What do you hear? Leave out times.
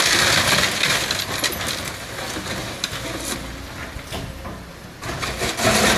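A brick shop building being demolished: timber, brick and glass debris crunching and crashing in loud spells as the structure is torn down.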